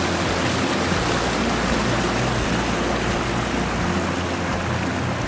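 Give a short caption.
Steady rush of flowing water, an even hiss.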